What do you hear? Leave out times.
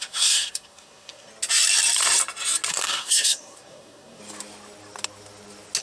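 Thin metal panels and ash tray of a Firebox Freestyle folding stove clinking, scraping and rattling as it is taken apart and packed.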